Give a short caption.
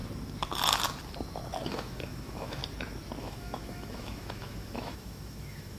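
Crisp fried churros crunching.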